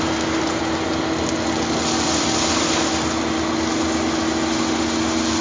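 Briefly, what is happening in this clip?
John Deere 333G compact track loader running steadily with its mulcher attachment, a continuous machine hum. Its backup alarm beeps while it reverses, in three runs.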